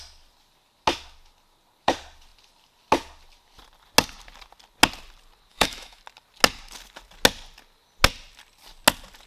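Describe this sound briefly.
Axe chopping wood.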